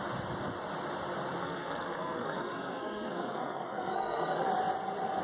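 Whirler 15 kg industrial washer-extractor running, a steady machine noise that grows louder about one and a half seconds in. A high whine dips in pitch and climbs back past the middle, and a steadier mid tone joins it.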